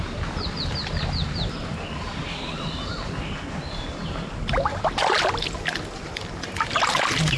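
Hooked catfish splashing at the water surface as it is pulled in on a line, in two loud bursts of about a second each, starting about four and a half seconds in. Before that, faint bird chirps, including a quick run of short high chirps.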